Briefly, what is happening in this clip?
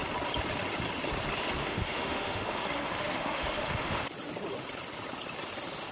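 Wood lathe running, its electric motor humming steadily, while a hand tool cuts the spinning wooden spindle.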